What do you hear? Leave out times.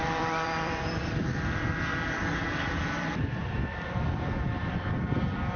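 Small two-stroke Kid Kart engines buzzing as the karts race around the track. Several engine notes overlap, their pitch drifting up and down as the karts speed up, slow for corners and pass.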